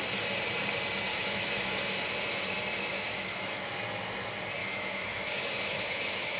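A Takamaz X12 CNC lathe runs its automatic turning program, its spindle spinning and the tool cutting the workpiece. It makes a steady machine whir with a strong high hiss, and the hiss drops back for about two seconds midway before it returns.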